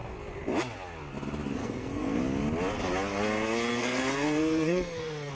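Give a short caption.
Motocross bike engine revving up and dropping back over and over.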